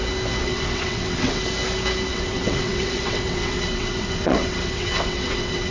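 A faint steady hum made of several held pure tones, with one short sharp click a little over four seconds in.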